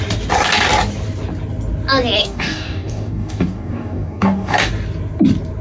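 Scattered beatbox mouth sounds: a breathy burst, a short gliding vocal sound, then a few separate clicks and low kick-like thumps that grow stronger near the end.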